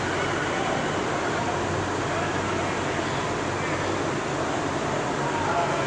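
Steady air-handling noise filling a large indoor practice hall, with a faint low hum under it and distant indistinct voices of players and coaches.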